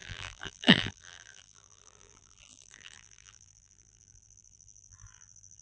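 A steady high-pitched insect drone from the forest. About half a second in there is a single loud thump.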